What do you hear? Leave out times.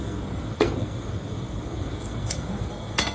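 Metal tongs and a glass pot lid clinking against a stainless steel cooking pot.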